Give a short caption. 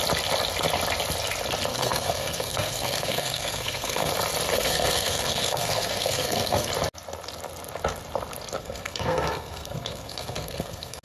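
Bata fish sizzling as they fry in hot oil in an aluminium kadai, a steady hiss with spattering crackles and pops.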